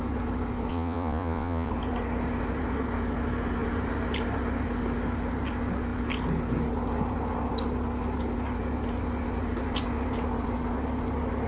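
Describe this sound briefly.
Steady low hum with a fixed pitch, over which come sparse small clicks and crunches of fried chicken wings being bitten and chewed.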